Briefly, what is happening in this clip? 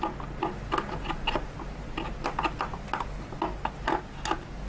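Irregular small clicks and taps of a lamp being handled and pushed into its lampholder.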